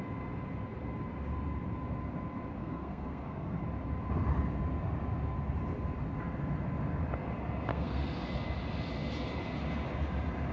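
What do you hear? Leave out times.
Interior of a SacRT light rail car in motion: the rumble of the wheels on the rails with a steady hum from the car.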